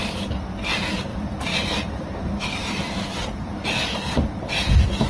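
A potter's kidney scraping clay from the rim of a hand-coiled clay bowl to thin it, in a series of short, rasping strokes, a little under one a second.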